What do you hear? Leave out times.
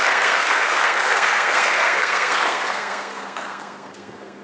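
Audience applauding.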